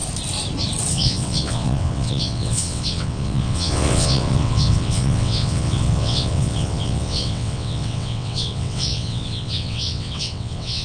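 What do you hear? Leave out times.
Rattan strands rustling and ticking against each other as they are worked through the weave of a basket by hand, a dense run of small crackling clicks.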